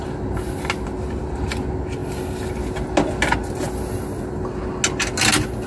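Sharp metallic clicks and clinks of a socket wrench on the strap clamp of an Airbus A320 crew oxygen cylinder, a few spaced out and then a quick cluster of louder ones near the end, over a steady background hum.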